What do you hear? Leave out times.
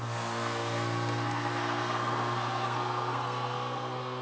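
Polski Fiat 125p rally car's four-cylinder petrol engine revving hard as the car drives past at speed. The engine note drops and climbs again several times, with brief dips in loudness between passes.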